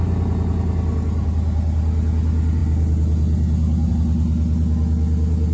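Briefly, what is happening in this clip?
2010 Chevrolet Silverado's engine idling steadily just after being started, with an even pulsing exhaust note.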